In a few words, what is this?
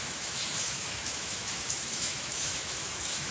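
rain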